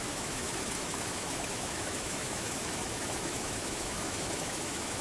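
Steady rush of a stream pouring down in a curtain of water, an even sound that does not change.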